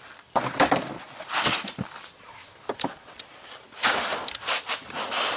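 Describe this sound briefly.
Camera gear being handled: hard plastic equipment cases and metal tripod parts clicking, clinking and clattering, with short stretches of rustling in between and quiet gaps.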